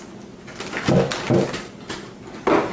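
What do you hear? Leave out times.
Hands moving monitor-arm parts and a cardboard box about on a wooden tabletop: scattered knocks and clicks.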